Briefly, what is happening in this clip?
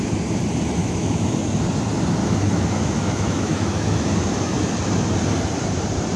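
Steady outdoor wind noise on the microphone mixed with small waves lapping at the lake's edge, with a constant high-pitched hiss above it.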